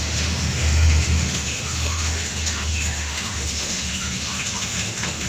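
Steady rush of running water, like a tap or hose running, with a low hum underneath and a few faint light taps.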